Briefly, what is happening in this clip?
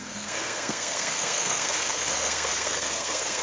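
Small mountain stream running over mossy rocks, a steady rush of flowing water.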